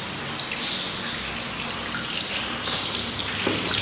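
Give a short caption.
Water trickling and dripping down the steps of a flooded stairwell: a steady splashing run of water with many small drips through it.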